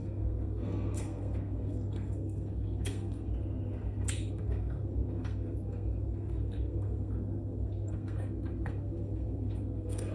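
A person eating dried salted fish by hand at close range: chewing with wet mouth smacks and scattered short clicks about every second or two, over a steady low hum.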